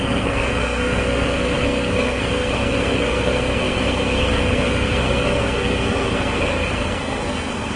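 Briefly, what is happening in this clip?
BMW F650GS Dakar's single-cylinder engine running steadily as the motorcycle rides along, with a constant low rumble.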